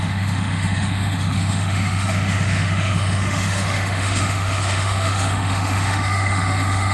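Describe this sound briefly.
Allis-Chalmers 185 diesel tractor engine running steadily under load as it pulls a hay mower-conditioner, its pitch wavering slightly.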